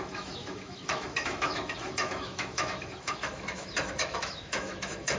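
Irregular metallic clicks and clanks of a steel charcoal grill being handled and fitted together by hand.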